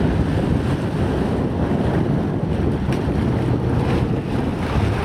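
Vaporetto water-bus diesel engine running as it manoeuvres alongside a floating stop, its propeller churning the water, with wind buffeting the microphone.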